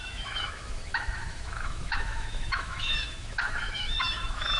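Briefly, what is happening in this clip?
Wild turkeys calling almost without pause: irregular volleys of sharp clucks mixed with yelping notes, the excited cutting of a hen turkey.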